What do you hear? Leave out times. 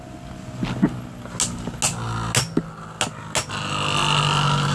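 Beyblade Burst spinning tops in a plastic stadium.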